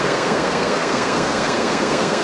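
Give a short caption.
Mountain stream water flowing steadily, an even, unbroken rush of running water.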